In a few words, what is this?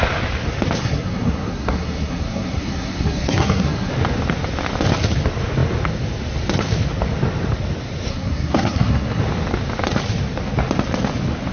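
fireworks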